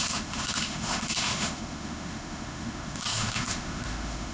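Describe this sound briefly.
A plastic cat-treat packet crinkling faintly as it is handled, in a few short rustles.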